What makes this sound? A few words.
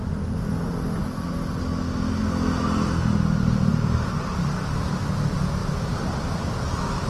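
vehicle engine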